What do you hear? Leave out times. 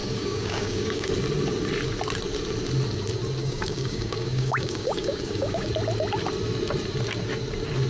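Liquid sloshing and bubbling while soup is cooked.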